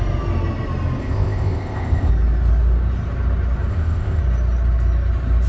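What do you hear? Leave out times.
DAF DB250 double-decker bus slowing down.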